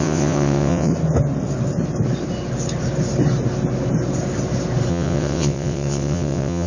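Vehicle engine running steadily with road noise, heard from on board while driving. Two sharp knocks, one about one and a half seconds in and one about five and a half seconds in.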